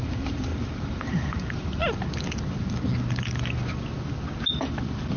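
Capuchin monkeys making a few faint, short squeaks and chirps, one a brief falling call about one and a half seconds in. A single sharp click near the end is the loudest sound.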